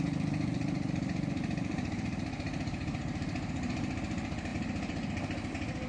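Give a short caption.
A small engine running steadily at an even speed.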